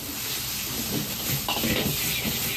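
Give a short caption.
Oil bubbling in a wok over a gas burner.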